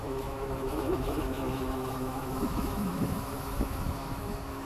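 Harbor Freight Neptune RC boat's battery-powered electric motor whining steadily as the boat runs across the water, its pitch dipping briefly about three seconds in.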